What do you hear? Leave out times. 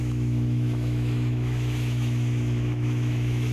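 Motorboat engine running steadily at constant speed: a loud, unchanging low hum with several steady tones above it.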